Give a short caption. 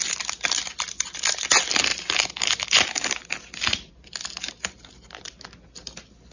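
Foil trading-card pack wrapper crinkling as it is handled and torn open.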